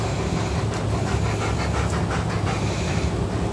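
Chocolate Labrador retriever panting in a quick run of short breaths that eases off shortly before the end.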